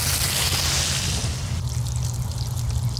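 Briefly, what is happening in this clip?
Bacon strips sizzling on a hot cast iron griddle top.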